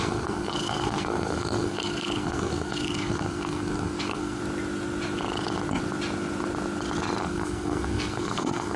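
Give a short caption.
Domestic cat purring steadily, close to the microphone.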